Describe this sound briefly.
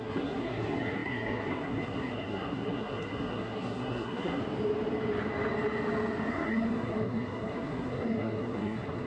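Double-stack container cars of a freight train rolling across a steel trestle bridge: a steady heavy rumble of wheels on rail.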